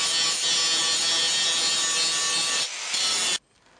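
Angle grinder with a thin cutting disc cutting through a pattern-welded steel bar held in a vise, a loud steady grinding whine. It dips briefly a little before three seconds in, picks up again, then stops abruptly about three and a half seconds in, leaving a few faint clicks.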